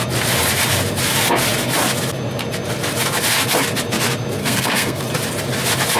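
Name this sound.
packing paper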